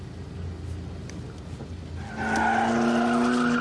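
A low steady car rumble, then a little past halfway a racing car engine comes in loud at a steady high pitch with tyres squealing, cutting off suddenly just before the end.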